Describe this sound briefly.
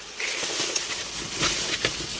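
Handling of a foam takeout container and a plastic takeout bag.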